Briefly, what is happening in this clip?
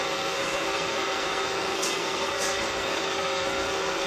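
Forklift engine running steadily.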